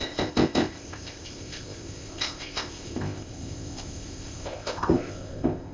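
Spatula and frying pan clinking and knocking a few times as a tortilla is patted down in the pan, with a cluster of knocks about half a second in and the loudest about five seconds in. A steady low hum runs underneath.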